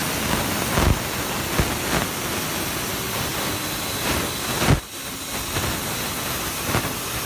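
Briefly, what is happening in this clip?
CNC plasma torch cutting metal: a steady, loud hiss of the arc and cutting air.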